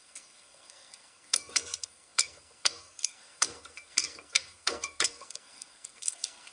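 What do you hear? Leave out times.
Bursts of sharp metallic clicks and taps as a Honda Foreman 500 cylinder is rocked back and forth and tapped around in a circle on its studs, working it down over the piston. The new rings have not yet slipped into the bore.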